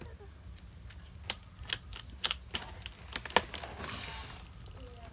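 Scissors snipping at plastic zip ties and packing tape: a run of sharp, irregular clicks, with a brief rustling scrape about four seconds in.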